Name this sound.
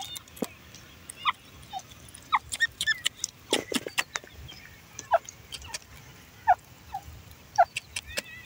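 francolin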